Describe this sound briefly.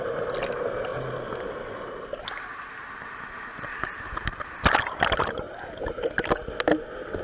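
Pool water heard with the microphone underwater.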